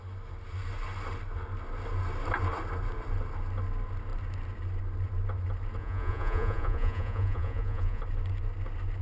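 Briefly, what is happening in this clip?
Heavy low rumble of wind buffeting and road noise on a camera mounted outside a car driving through a snowy cone slalom.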